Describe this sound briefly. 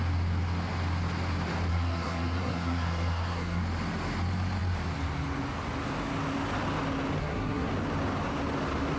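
An Irish Rail train's engine running in the station.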